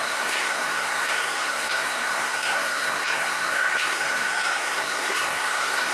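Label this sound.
ticking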